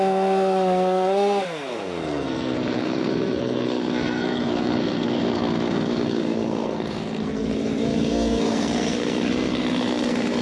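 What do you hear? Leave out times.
Stihl two-stroke chainsaw cutting into a tree stump, its engine pitch dipping and rising again and again as it works the cut.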